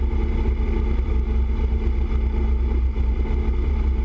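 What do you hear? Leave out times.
Motorcycle cruising at steady highway speed: a constant engine drone under heavy wind rush and road rumble.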